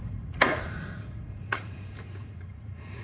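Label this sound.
metal tools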